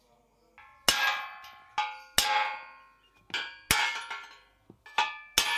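A steel rod is struck down through a bike frame's head tube to knock out the headset cups, giving a series of sharp metal knocks that ring after each hit. There are about four heavy blows, roughly one every one and a half seconds, with lighter taps in between.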